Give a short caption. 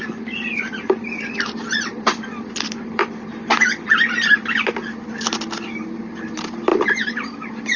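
Food-prep handling at a ceramic slow-cooker crock.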